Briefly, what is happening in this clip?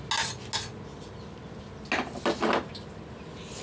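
Metal spoon clinking and scraping against bowls as cucumber slices are scraped into a stainless steel bowl and the vegetable salad is tossed. The clinks come irregularly.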